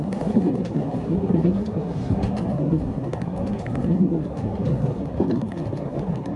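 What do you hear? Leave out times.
Running noise inside a JR Hokkaido 789-series electric limited express: a steady low rumble of wheels on rail under a steady hum.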